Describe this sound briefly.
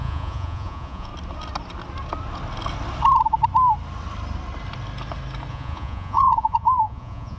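Zebra dove (perkutut) cooing.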